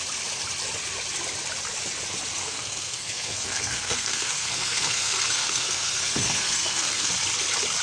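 Steady rush of running water, an even hiss-like trickle that keeps on without a break.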